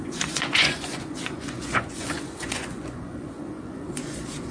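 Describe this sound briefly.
Paper catalogue pages being handled and turned, in several short rustles.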